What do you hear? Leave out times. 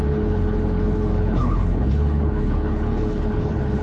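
Personal watercraft (jet ski) engine running at speed across open water, with spray and wind noise. The engine note dips and rises a couple of times as the throttle changes.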